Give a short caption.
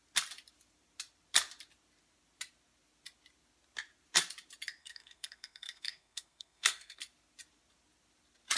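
Utility knife cutting and scraping the plastic head of a fly swatter off its twisted wire handle.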